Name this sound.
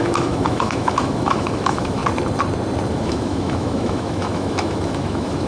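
horse hooves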